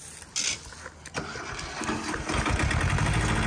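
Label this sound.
tractor engine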